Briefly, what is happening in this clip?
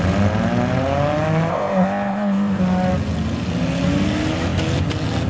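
Several small four-cylinder demolition derby cars' engines running and revving hard, their pitch climbing and falling again several times over a continuous engine din.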